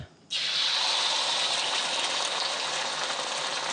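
Beaten eggs poured into a hot oiled wok, hitting the oil with a sudden loud sizzle about half a second in that then carries on steadily as the eggs fry.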